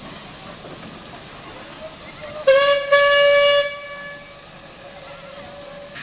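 Narrow-gauge steam locomotive's whistle sounding about two and a half seconds in: a short toot, then a longer blast on one steady note that dies away slowly over the next two seconds. A burst of steam hiss starts near the end.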